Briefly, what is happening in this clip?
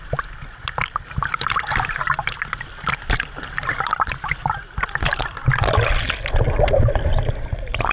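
Sea water splashing and sloshing against a waterproof action camera held at the waterline, with many sharp splashes and drops.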